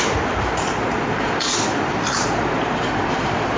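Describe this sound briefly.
Crisp appalam (papad) being crushed and broken up by hand.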